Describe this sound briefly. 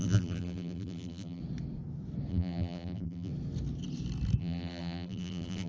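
Utility knife blade scraping and shaving a green salak palm stalk in repeated strokes.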